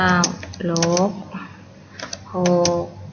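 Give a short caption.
Computer keyboard keys clicking as a subtraction problem is typed, in short scattered runs.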